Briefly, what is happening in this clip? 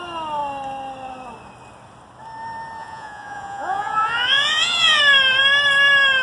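Two domestic cats caterwauling at each other in a standoff.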